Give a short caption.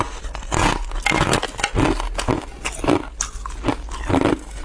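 Hard ice being bitten and chewed.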